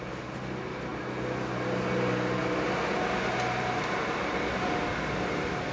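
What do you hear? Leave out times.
Food sizzling and bubbling in a steaming wok over a charcoal brazier, with a metal spatula scraping and clanking against the wok in quick runs of clicks, over a low steady hum.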